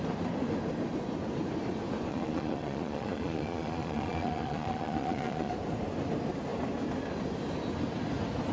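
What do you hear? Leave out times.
A freight train's covered hopper cars rolling past close by: a steady rumble of steel wheels on the rail, with a clickety-clack as the wheel sets pass over rail joints.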